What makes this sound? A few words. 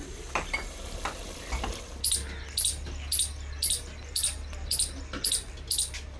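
cooking pot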